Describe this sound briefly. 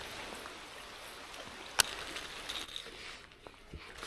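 Steady hiss of rain falling on the lake, with a few sharp clicks and soft knocks from a baitcasting rod and reel as a big bait is cast and reeled in.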